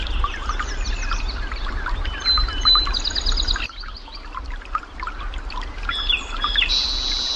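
Many small birds chirping and twittering, calls overlapping, with a quieter stretch around the middle.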